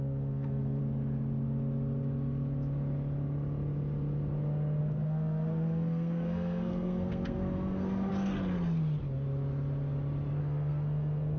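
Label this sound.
car engine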